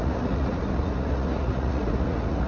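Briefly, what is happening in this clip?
Steady engine and road noise heard from inside the cab of a 1952 Ford F1 pickup cruising on the highway while towing a loaded trailer, with a deep, even rumble throughout.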